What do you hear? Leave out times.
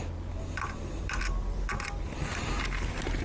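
Sparse light clicks and taps of small parts being handled while a VW Golf 2 door mirror is taken apart, over a low steady hum.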